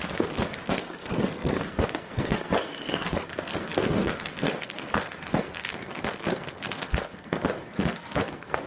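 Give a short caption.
Consumer fireworks battery firing in rapid succession: a continuous, dense stream of cracks and bangs as shots launch and burst overhead, with no pause.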